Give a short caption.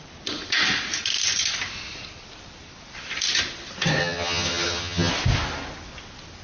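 Metal hand tools clicking and knocking against the engine at the oil drain plug of a 1977 Suzuki RM125.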